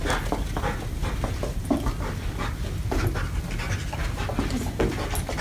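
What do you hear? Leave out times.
A dog panting and sniffing faintly as it works along a row of plastic boxes, with scattered short ticks and rustles.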